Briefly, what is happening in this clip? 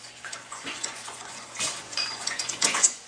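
A hand wrench and steel brake-caliper parts clinking and clanking as a caliper bolt is worked loose on a car's front brake. Scattered sharp metallic clinks, some ringing briefly.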